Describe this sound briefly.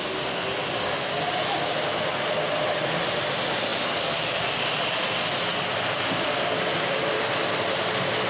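Steady hiss with a faint whine that drifts slowly in pitch: a 7.5 mm scale metre-gauge model train running along the layout, its small electric motor and wheels on the track.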